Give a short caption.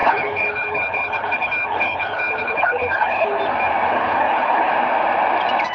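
Degen DE1103 shortwave receiver tuned step by step across the 80-meter amateur band: steady static hiss with steady whistling tones that jump to new pitches at each tuning step.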